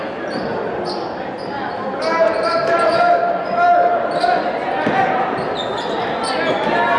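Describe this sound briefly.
A basketball being dribbled and bounced on a hardwood gym floor during game play, under continuous shouting and chatter from spectators and players in a large, echoing gym.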